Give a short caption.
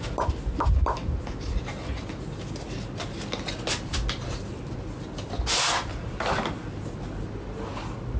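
A cardboard jewellery gift box being handled and opened.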